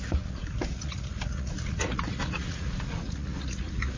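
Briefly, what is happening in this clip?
Hand-eating of shellfish and rice: wet slurping and chewing, with scattered light clicks of clam shells, over a steady low rumble.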